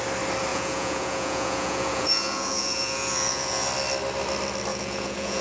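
A table saw starts up suddenly and runs at speed. About two seconds in, its blade, raised only about a thirty-second of an inch, begins cutting a shallow groove along a wooden board for an inlay strip, adding higher ringing tones to the motor's steady sound.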